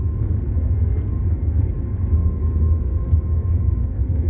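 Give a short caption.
Boeing 737 jet engines at takeoff thrust heard from inside the passenger cabin during the takeoff roll and liftoff: a steady heavy low rumble.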